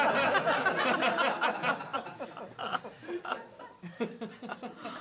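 Audience laughing at a stand-up joke, loudest in the first two seconds and then dying away.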